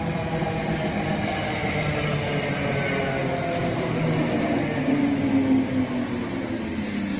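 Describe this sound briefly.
Class 318 electric multiple unit running into the platform, the whine of its traction motors falling steadily in pitch as it slows, over rumbling wheel and running noise.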